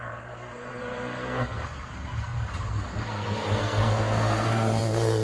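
Rally car engine approaching at speed, getting louder from about one and a half seconds in, its note rising as it accelerates near the end.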